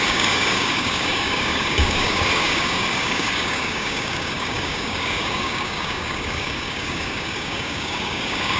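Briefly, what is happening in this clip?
Whitewater rapid rushing and splashing around a kayak as it paddles through the waves, swelling and easing as it goes. A few short, sharp knocks stand out.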